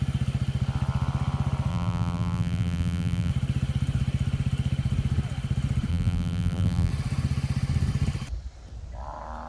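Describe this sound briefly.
A loud, steady low hum, like an idling engine, with a few short, fainter mid-pitched sounds and sharp clicks over it.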